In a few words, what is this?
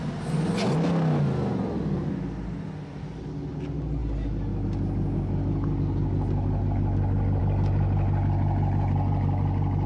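car engine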